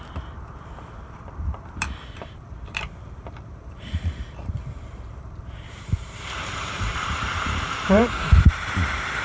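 Pressure-release valve on a 20-inch whole-house filter housing, pressed with a screwdriver to burp out trapped air. A couple of light clicks come first. About six and a half seconds in, a steady hiss starts as air and then water spurt out.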